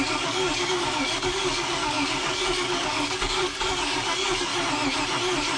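Boat's carbureted inboard engine cranking on its starter in a start attempt, turning over steadily for several seconds, then cutting off abruptly at the end. It is being fed fuel poured into the carburetor, and a speaker wonders whether there is too much fuel; the tank later turns out to be empty.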